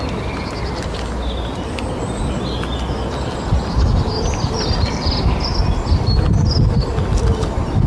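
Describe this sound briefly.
Many birds chirping in short high calls over a steady outdoor hiss.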